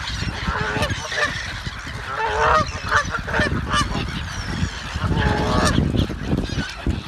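A crowd of water birds calling loudly in repeated honking bursts, from black-headed gulls and Canada geese gathered in a flock on a lake, with a low rumble underneath.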